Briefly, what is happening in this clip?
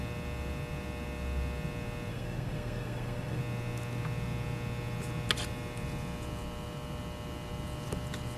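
Steady low electrical hum of room tone.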